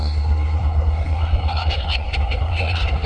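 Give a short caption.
Metrolink commuter train with bilevel coaches rolling past close by: steady rumble with wheels clicking over the rail joints.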